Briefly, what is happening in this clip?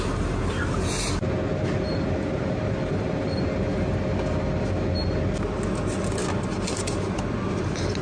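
Self-serve convenience-store coffee machine running as it brews hot coffee into a paper cup.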